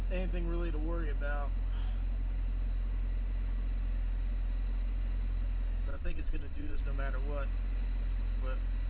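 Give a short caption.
Car engine idling steadily, heard from inside the cabin, with an even low hum.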